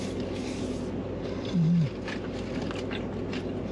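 A short, low hummed voice sound about halfway through, slightly falling in pitch, over a steady low background hum with faint small clicks.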